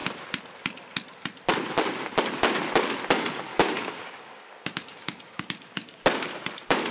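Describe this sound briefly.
Startrade Showbox L5 firework compound cake firing.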